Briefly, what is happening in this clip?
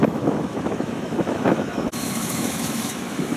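Diesel engine and tyres of a heavy logging truck and trailer, loaded with logs, running past.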